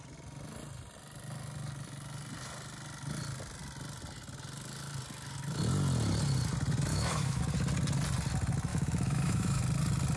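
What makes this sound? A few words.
motorcycle engine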